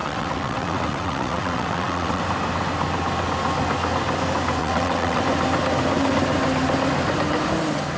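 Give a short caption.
Heavy diesel engine of a Shantui bulldozer working, its note rising and falling with the load.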